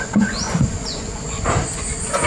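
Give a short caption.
Wooden stingless-bee hive boxes knocking as one box is stacked on another and the wooden lid is set on: several separate knocks.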